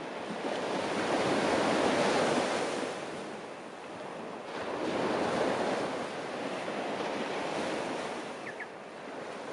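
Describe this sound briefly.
Surf breaking on a beach.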